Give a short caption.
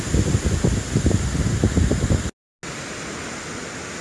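Gusty wind buffeting the microphone with the hiss of the sea behind it. After an abrupt cut to silence, a softer, steady, even hiss of surf and breeze follows.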